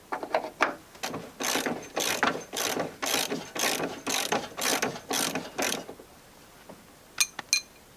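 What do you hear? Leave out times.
Hand ratchet clicking in runs of quick strokes.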